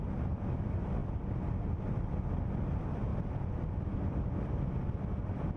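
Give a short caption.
Yamaha FX SVHO jet ski running flat out at about 40 to 50 mph: a steady engine and jet-pump drone mixed with rushing water and wind buffeting the microphone.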